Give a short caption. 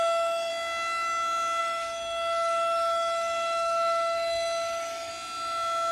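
Federal Signal 2001 DC rotating outdoor warning siren finishing its wind-up.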